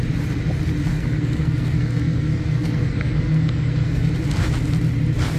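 A steady low hum, with a few faint scuffs and clicks in the second half.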